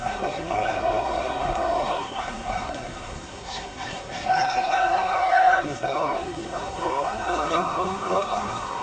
Wurde nach einer Minute von dem Platzt gewiesen.
Rue de Essarts, Dakar, Senegal, 24 May 2004